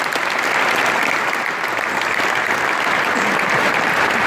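A large audience applauding, many hands clapping together steadily.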